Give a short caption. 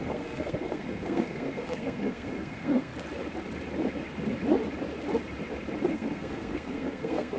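Whooshing elastic cords of a light-and-sound installation: a continuous rough, fluttering whoosh full of quick irregular flickers, with a faint steady high whine above it.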